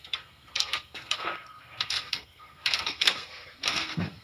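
Handling noise from a hand-held phone camera being swung around: scattered light knocks, clicks and rustles.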